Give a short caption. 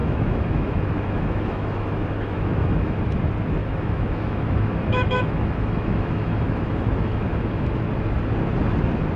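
Motor scooter riding along, its engine and the wind making a steady rumble.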